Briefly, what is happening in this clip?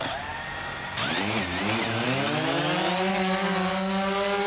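DJI Phantom quadcopter's motors and propellers spinning up for takeoff.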